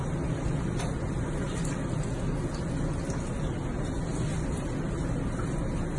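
Steady rushing and churning of bathtub water, with a low hum underneath.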